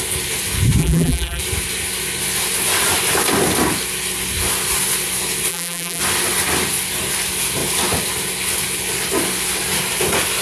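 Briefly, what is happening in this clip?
Bacon-wrapped chicken sizzling in a closed waffle iron: a steady frying hiss with scattered crackles.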